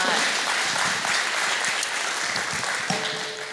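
Audience applauding, dying away over the last second.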